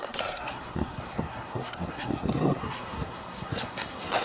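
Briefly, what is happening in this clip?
A small terrier playing fetch with a rubber ball on grass: scattered scuffs and knocks of footfalls and handling, with a few short dog whines.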